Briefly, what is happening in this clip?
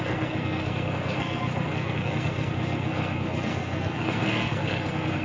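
A motor vehicle's engine running steadily at low speed.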